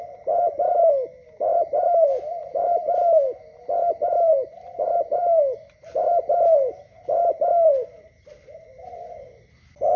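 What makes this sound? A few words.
dove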